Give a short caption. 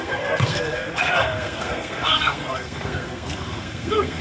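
Volleyball rally: sharp thuds of the ball being struck, with men's voices shouting.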